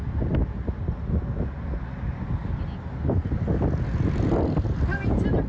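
Wind buffeting the microphone and road noise on the open top deck of a moving tour bus, a steady uneven rumble. Voices of passengers come in over it in the second half.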